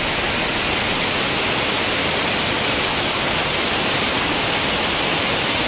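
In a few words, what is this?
waterfall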